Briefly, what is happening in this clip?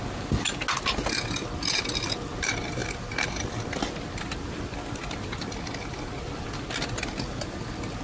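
Scattered light clicks, taps and clinks of cast aluminium carb scoops being handled and seated onto carburettor flanges.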